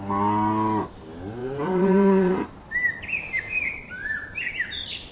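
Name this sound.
cow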